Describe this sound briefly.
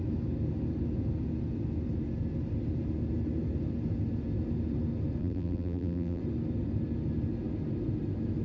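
Steady cabin noise of a jet airliner climbing after takeoff, heard from a window seat over the wing: the turbofan engines at climb power and rushing air make a deep, even rumble, with a faint steady hum on top.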